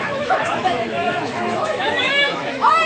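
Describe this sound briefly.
Men shouting and calling to each other during open play in a football match, with overlapping chatter.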